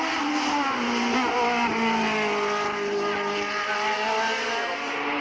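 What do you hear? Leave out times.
Single-seater formula race car's engine at high revs as it drives past through a bend. Its pitch falls and climbs again several times through the gear changes.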